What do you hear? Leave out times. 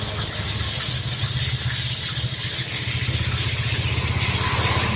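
A motor vehicle engine running.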